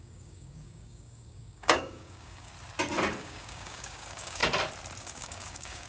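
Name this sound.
griddle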